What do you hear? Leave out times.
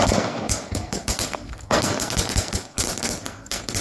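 Fireworks going off in a rapid, irregular run of sharp bangs and crackles.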